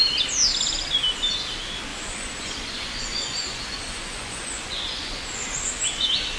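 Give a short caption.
Several birds chirping and calling, many short high chirps and trills coming and going, over a steady hiss.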